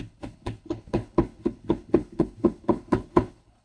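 Kitchen knife slicing a folded egg crepe into thin strips, striking the cutting board in a steady rhythm of about four cuts a second, with a brief pause near the end.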